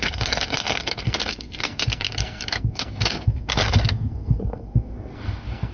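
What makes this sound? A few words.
plastic bag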